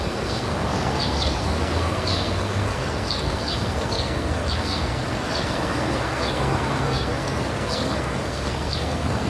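Street ambience of passing motorbike traffic: a steady hiss with a low engine hum that swells and fades. Faint, short high chirps repeat about once or twice a second throughout.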